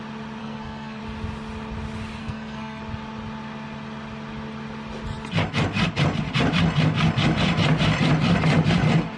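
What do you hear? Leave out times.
Hand saw cutting a pallet-wood board held in a bench vise, in quick, even back-and-forth strokes.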